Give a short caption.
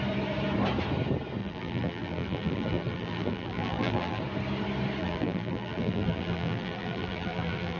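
An engine running steadily at a constant speed: a low droning hum under a rough rushing noise.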